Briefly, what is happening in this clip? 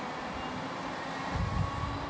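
Southern Class 377 Electrostar electric multiple unit pulling away and gathering speed.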